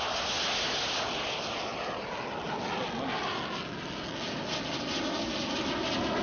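Aircraft flying low overhead: loud, steady engine noise whose whine slowly falls in pitch.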